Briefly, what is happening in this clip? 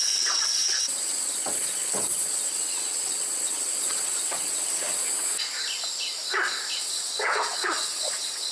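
Crickets and other insects chirping in a steady high-pitched chorus.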